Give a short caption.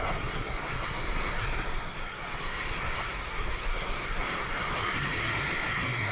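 Ford pickup truck engine running under load as it tugs an old Rumely tractor out of the mud on a tow strap, with a few sharp knocks along the way.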